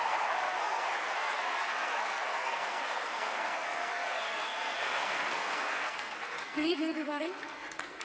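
Audience applauding, steady at first and dying down about five and a half seconds in, with a brief voice near the end.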